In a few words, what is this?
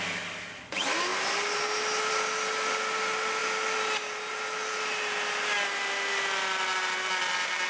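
router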